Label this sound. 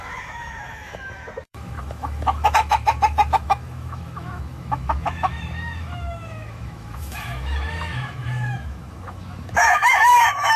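rooster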